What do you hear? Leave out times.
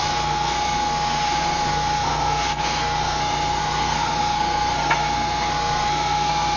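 Small airbrush compressor running with a steady hum, while the airbrush gives short spurts of hiss as paint is sprayed.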